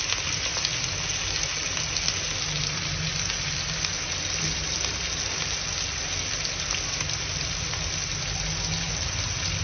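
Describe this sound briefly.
Rohu fish steaks shallow-frying in hot oil in a pan: a steady sizzle full of fine crackles.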